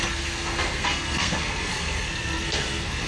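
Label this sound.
diesel machinery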